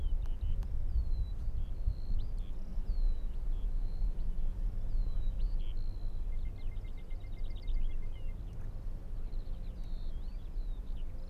Nationale Park Hoge Veluwe, Netherlands - Hei
Soundfield mic (blumlein decode) Birds, wind, military aeroplane